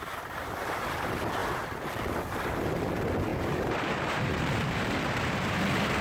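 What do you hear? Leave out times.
Wind rushing over the microphone of a camera carried by a skier moving downhill, mixed with the hiss and scrape of skis on snow through the turns.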